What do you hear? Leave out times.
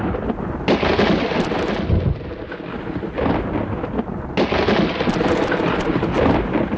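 Thunderstorm.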